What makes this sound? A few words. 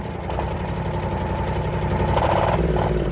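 diesel engine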